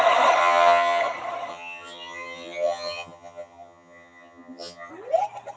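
Car engine, loud and steady for about two seconds, then fading, with several quick rising revs after that.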